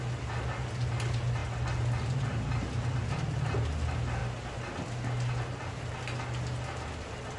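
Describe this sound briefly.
Steady rain falling, with many small drop ticks over an even hiss and a low rumble underneath that swells and fades.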